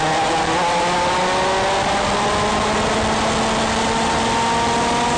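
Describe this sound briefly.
Yamaha KT100 piston-port two-stroke kart engine at racing speed.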